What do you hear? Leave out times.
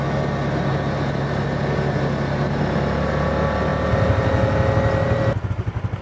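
Side-by-side UTV's engine running while driving, with a fainter whine that rises in pitch a couple of times; the engine note shifts suddenly a few times.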